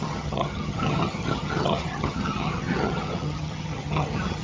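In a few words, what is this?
pig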